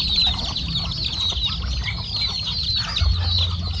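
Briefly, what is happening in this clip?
A mixed farmyard flock of chickens, chicks and Muscovy ducklings calling: a dense, unbroken chorus of high peeping with hens clucking among it. Scattered low thumps come through now and then.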